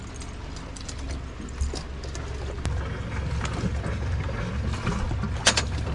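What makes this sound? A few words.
boat engine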